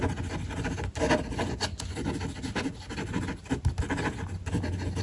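Lamy Logo fountain pen's medium steel nib moving quickly across paper in fast handwriting, a faint run of short, irregular pen strokes.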